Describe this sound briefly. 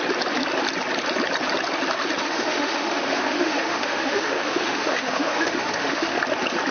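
Water trickling in a small stream.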